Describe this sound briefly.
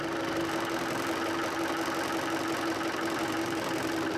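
Kubota tractor's diesel engine running, heard from inside the cab.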